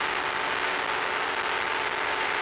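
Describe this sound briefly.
Onboard audio from an electric FPV RC plane: the motor and propeller running at a steady cruise, a constant whine of several steady tones under a strong steady hiss.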